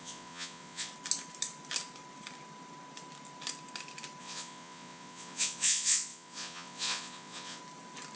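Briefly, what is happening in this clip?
Raw lobster claws being cracked open with a metal shellfish cracker: irregular sharp cracks and clicks of shell and metal tool.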